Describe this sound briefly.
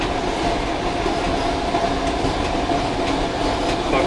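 ER2 electric multiple unit running along the track, heard from inside the driver's cab: a steady running noise with a constant whine through it.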